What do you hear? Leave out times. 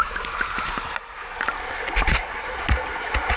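Handling noise from a covered action camera: fabric rubbing and scraping over the microphone, with irregular knocks and clatters throughout.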